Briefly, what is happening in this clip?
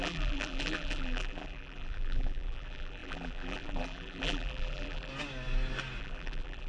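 Dirt bike engine being ridden hard over rough trail, its revs rising and falling over and over as the throttle opens and closes. Sharp clattering knocks from the bike over the rough ground come through often.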